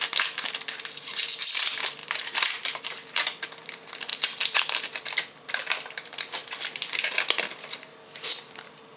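Foil wrapper of a trading-card pack crinkling and crackling as it is torn open and handled by hand: a rapid run of crisp crackles that thins out near the end.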